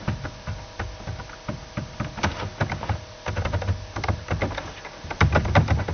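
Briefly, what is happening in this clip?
Computer keyboard typing: irregular clicks of keystrokes coming in uneven runs with short pauses between them.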